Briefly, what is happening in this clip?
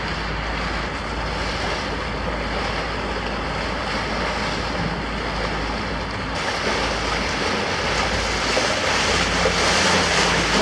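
Rushing water from a passing tanker barge's hull wash, with wind buffeting the microphone over a steady low engine rumble.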